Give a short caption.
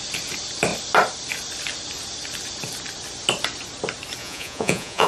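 Metal spoon clinking and scraping against a glass bowl while mashing and stirring a thick avocado and soybean-paste mix.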